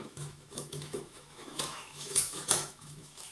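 A rubber balloon being stretched and worked over the rim of a tin can by hand, with a few light clicks and scrapes of rubber and tin.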